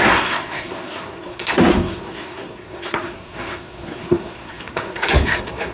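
A house door being opened and shut, with a run of knocks and thuds, the heaviest about one and a half seconds in and another strong one about five seconds in, and lighter knocks between.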